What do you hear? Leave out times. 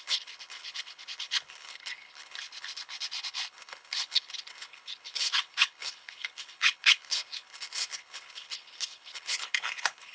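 Sanding the sprue nubs off small plastic model-kit parts.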